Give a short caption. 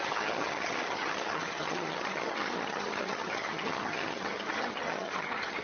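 A group of people applauding.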